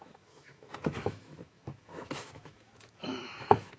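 Light taps and clicks of a plastic car door trim panel being handled, with one sharper click near the end.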